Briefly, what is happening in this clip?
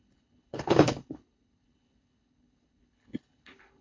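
Pliers and small metal parts clicking and clinking against a Milwaukee M18 circular saw's blade-guard housing and spindle.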